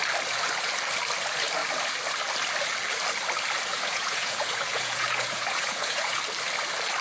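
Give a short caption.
River current rippling and splashing around a fallen tree's branches lying in the water, a steady hiss of running water.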